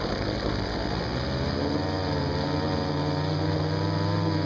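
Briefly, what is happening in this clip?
Ryobi string-trimmer two-stroke engine, rigged as a small boat motor, running hard under load as its propeller churns water in a tub.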